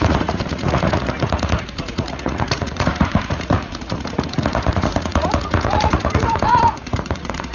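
Paintball markers firing fast, overlapping strings of shots, a dense rattle of pops that keeps up throughout.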